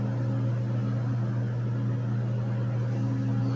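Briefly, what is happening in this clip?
A steady low hum with faint overtones, unchanging in pitch and level, from a running electrical machine or mains hum in the room.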